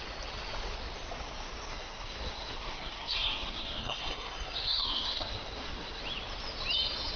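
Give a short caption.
Birds chirping and calling in several spells of short, high calls.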